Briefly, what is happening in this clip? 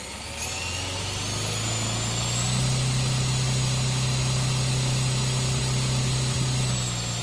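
Cyclorotor on a test stand, belt-driven through a 4:1 GT2 belt by a 2008-size 1250 kV brushless motor, spinning.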